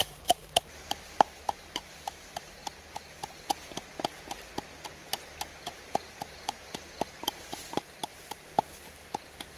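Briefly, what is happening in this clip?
Stone pestle pounding garlic and spices in a clay mortar.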